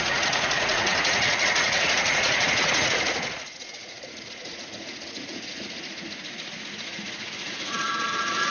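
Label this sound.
model steam locomotive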